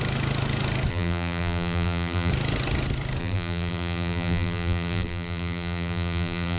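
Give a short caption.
Four-wheeler ATV engine running steadily at an even pace as it tows a dirt bike on a strap, with continuous tyre and wind noise from the gravel road.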